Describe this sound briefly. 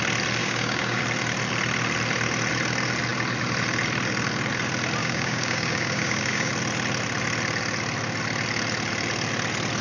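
Farmall Super M and Farmall M tractors' four-cylinder engines running together under load as the pair pulls a weight-transfer sled in a team pull.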